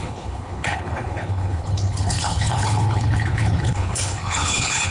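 Hot tea being poured from a pan into a cup: a faint trickle of liquid over a low steady hum, with a single light clink about a second in.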